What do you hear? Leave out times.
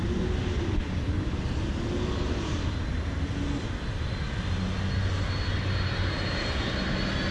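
Jet airliner flying low overhead on approach to land.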